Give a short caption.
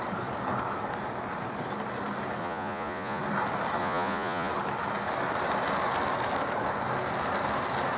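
Hornby 0-4-0 tank engine model running round the track hauling a long rake of coaches.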